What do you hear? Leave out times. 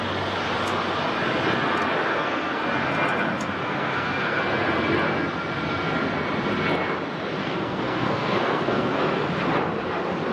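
Boeing 737 jet airliner's turbofan engines at takeoff power as it lifts off and climbs away.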